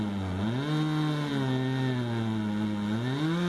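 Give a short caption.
Stihl MS250 two-stroke chainsaw ripping lengthwise through a cherry log in a chainsaw mill.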